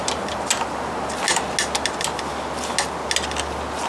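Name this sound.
wrench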